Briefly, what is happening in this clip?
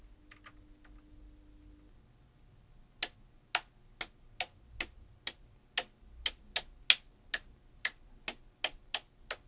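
Small magnetic balls snapping one by one onto a magnetic-ball structure.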